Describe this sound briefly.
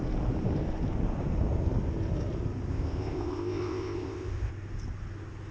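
Wind rumbling on the microphone.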